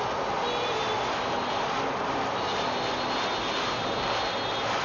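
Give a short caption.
Steady, loud rush of typhoon rain and wind on a Daihatsu Mira Cocoa with its tyres hissing through water on the road, heard from the dashcam inside the cabin. Faint high whistles come and go over it.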